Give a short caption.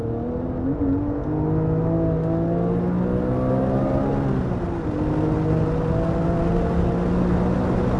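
Porsche GT3's flat-six engine heard from on board, pulling hard through the gears with its pitch climbing in steps at each upshift.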